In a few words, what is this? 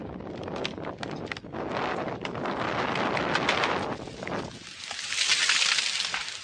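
felling wedge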